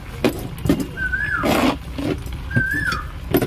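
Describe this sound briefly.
Metal utensil clinks and clatter, many short knocks throughout, typical of stirring and handling a metal cooking pot.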